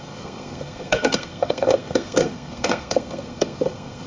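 Kawasaki F7 headlight's chrome rim and glass lens clicking and clinking against the metal headlight shell as it is pressed and worked into place: a quick irregular run of sharp clicks starting about a second in, with a louder knock at the end.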